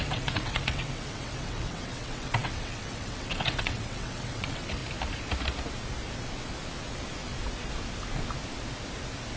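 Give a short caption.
Typing on a computer keyboard: two runs of quick key clicks.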